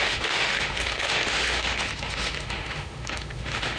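Clear plastic polybag crinkling as it is handled, loudest in the first second or so and fading after.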